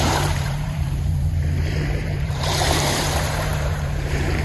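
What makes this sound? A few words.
waves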